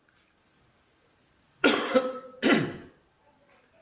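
A man coughing twice, two short harsh coughs in quick succession about two seconds in.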